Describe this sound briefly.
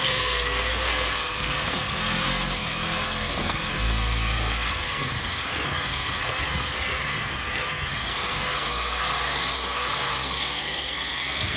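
Small high-speed electric power tool running steadily with a hissing, grinding noise.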